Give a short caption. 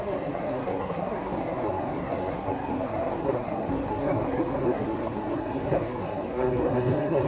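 JR East 211 series 3000 subseries electric multiple unit heard from inside its motor car, whose externally fan-cooled traction motors are very loud at speed.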